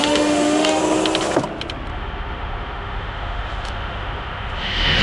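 A small electric motor whirs steadily for almost two seconds and stops with a sharp click, as a car's power window does when it closes. Near the end a louder low rumble with hiss sets in.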